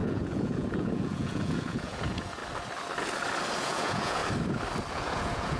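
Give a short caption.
Wind buffeting the microphone of a camera carried by a moving skier, over the hiss of skis sliding on packed snow.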